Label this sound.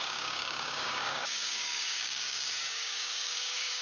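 power tools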